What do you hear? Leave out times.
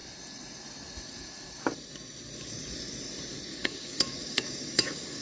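Metal spoon stirring ground sumac with liquid into a paste in a ceramic bowl.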